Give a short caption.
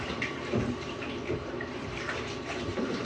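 Kitchen sink tap running while a couple of dishes are washed by hand, with scattered clinks and knocks of the dishes.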